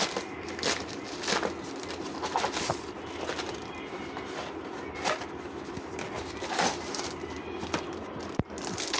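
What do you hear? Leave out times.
A plastic courier mailer and wrapping crinkling and rustling as hands tear open and unwrap a package, in short, irregular bursts.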